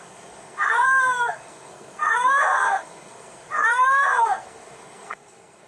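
Domestic cat meowing loudly over and over: four long, drawn-out meows about a second and a half apart, each rising and then falling in pitch. A short chirp follows before the sound cuts off abruptly.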